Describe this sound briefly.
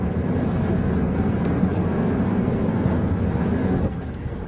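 A moving car's road and engine noise heard inside the cabin, a steady rumble.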